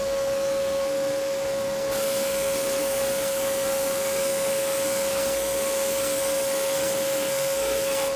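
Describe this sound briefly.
Sandblast cabinet in use, blasting paint off a painted rock: the loud hiss of the blast gun over a steady motor whine.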